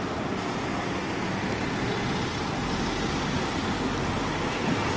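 Steady rush of wind and road noise on the microphone of a camera riding on a moving bicycle.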